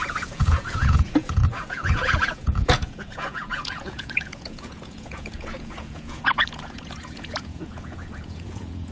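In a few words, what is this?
goose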